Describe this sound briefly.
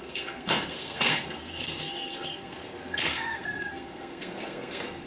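Steel window grill frame knocking against a concrete floor as it is handled: four sharp metallic knocks, some with a short ring, over a steady hum.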